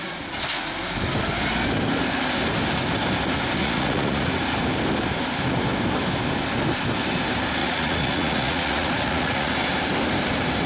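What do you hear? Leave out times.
Multilift truck's diesel engine running steadily while its hook-lift hydraulic arm lowers a sugar cane bin, a constant hum running under the engine noise.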